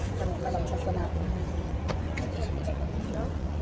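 Restaurant dining-room background: indistinct voices over a steady low hum, with a single sharp click about two seconds in.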